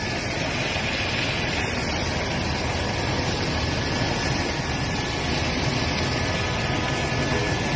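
Steady, loud cabin noise of an aircraft in flight, engine and rushing air heard from inside the cabin, with a faint steady whine.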